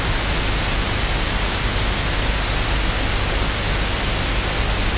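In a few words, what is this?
recording hiss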